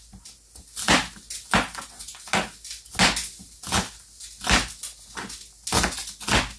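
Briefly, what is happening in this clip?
Kitchen knife dicing an onion on a plastic cutting board.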